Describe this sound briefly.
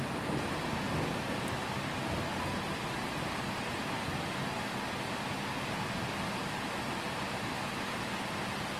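Thunder rolling over steady rain.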